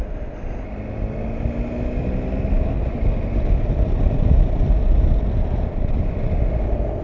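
Motorcycle engine running under way with a low rumble of wind and road noise; the engine note rises as it accelerates a second or two in, and the sound grows loudest about four and a half seconds in before easing off.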